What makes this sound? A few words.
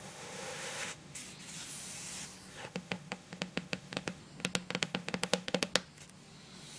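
fingernail tapping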